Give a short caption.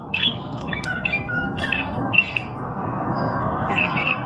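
Mockingbird singing: a varied string of short, sharp notes.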